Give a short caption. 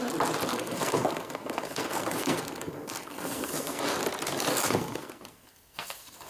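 Clear plastic packaging crinkling and rustling as a boxed figure is unpacked, with short clicks and knocks of the rigid plastic insert.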